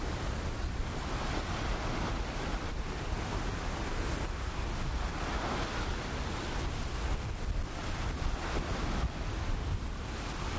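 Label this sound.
ocean waves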